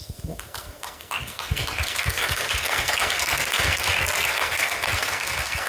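Audience applauding: a few scattered claps at first, swelling into full applause about one and a half seconds in.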